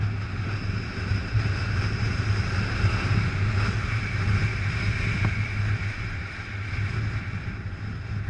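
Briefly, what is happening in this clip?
Motorcycle engine running steadily at road speed, with wind rushing over the bike-mounted action camera.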